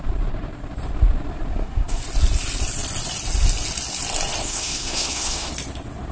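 Water running in a steady stream, starting about two seconds in as an even hiss, after a quieter low rumble of kitchen handling.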